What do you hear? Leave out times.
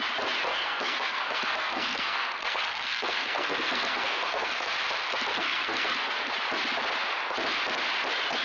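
Aerial fireworks going off.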